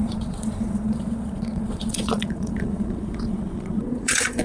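Footsteps and small crunches on a gravel shore while someone moves and crouches, over a steady low hum, with a sharp, loud click-crunch about four seconds in.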